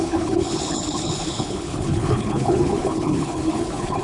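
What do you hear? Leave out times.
Underwater sound of scuba divers breathing through regulators.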